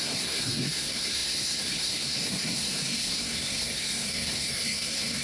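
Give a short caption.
Four-spindle CNC wood turning lathe running, its cutters shaving four spinning wooden blanks at once: a steady hiss of cutting over the machine's low rumble.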